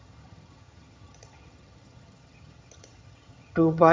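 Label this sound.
computer mouse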